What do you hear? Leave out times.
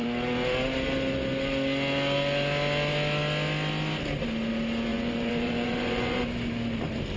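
BMW E30 325i's straight-six engine heard from inside the race car's cockpit, under load on track.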